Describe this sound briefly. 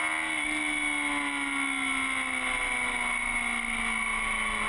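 Motorcycle engine being ridden hard at track speed, its pitch rising and falling slowly several times as the throttle is opened and eased off through the corners, with a steady high whine underneath.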